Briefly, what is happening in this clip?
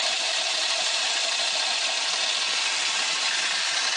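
Lego Technic electric motor driving a four-wheel-drive gearbox of plastic gears and axles, spinning the wheels fast with a steady, high grinding whir.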